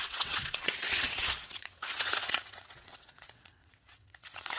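Small plastic zip bags of diamond painting drills crinkling and rustling as they are handled. Loudest over the first two and a half seconds, then quieter, with a few scattered crackles.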